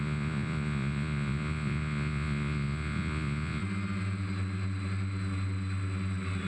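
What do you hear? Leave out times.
Multirotor drone's motors and propellers heard from its own onboard camera: a loud, steady buzzing hum with whining tones that drift up and down in pitch as it manoeuvres.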